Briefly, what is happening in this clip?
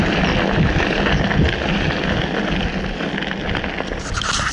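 Bicycle tyres rolling over a gravel path: a steady crunching crackle made of many small ticks.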